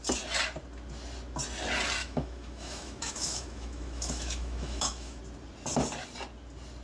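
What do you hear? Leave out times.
A metal spoon scraping and clinking against a stainless steel bowl while salt is mixed into moist cottage cheese curds.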